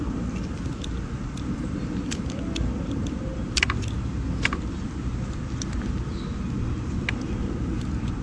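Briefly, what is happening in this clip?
Scattered small clicks and ticks from a folding knife and plastic wire connectors being handled while heat shrink is cut off the wiring, over a steady low rumble.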